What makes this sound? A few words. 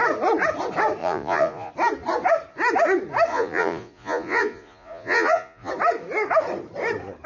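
dogs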